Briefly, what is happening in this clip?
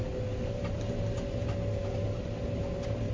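John Deere combine running under load while harvesting standing corn, heard from inside the cab: a steady low drone with a high whine over it, and a few light ticks.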